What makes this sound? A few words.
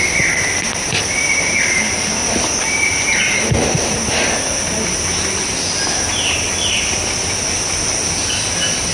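ambient noise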